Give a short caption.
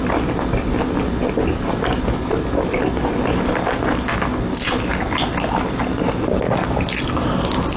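Close-miked eating sounds.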